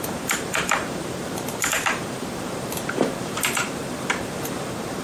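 Computer keyboard keystrokes in a few short clusters of clicks with pauses between them.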